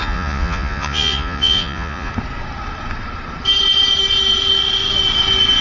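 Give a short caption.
Motorcycle riding in traffic, with a steady wind and road rumble.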